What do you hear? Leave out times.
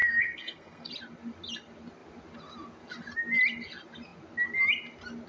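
Caged budgerigars and cockatiels chirping.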